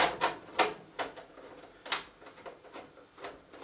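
Irregular sharp metallic clicks and taps, about a dozen in four seconds, as a 5/16 mounting screw is worked out of a furnace's sheet-metal blower assembly by hand.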